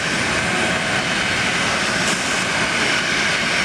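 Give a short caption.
A Boeing 737's two jet engines running at low taxi power, a steady rushing whine that holds level throughout.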